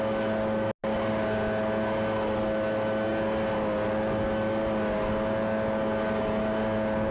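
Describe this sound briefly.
Gas backpack leaf blower running steadily: a steady engine note under the rush of air from the blower tube as it blows dry leaves.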